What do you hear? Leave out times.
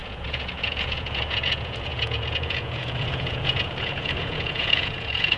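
Truck engine running, heard from inside the cab while it drives over a rough gravel road, with the cab rattling and knocking over the bumps.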